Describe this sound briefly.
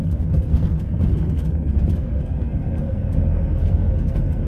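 Steady low rumble of a car driving slowly, heard inside the cabin: engine and tyre noise, with a few faint clicks.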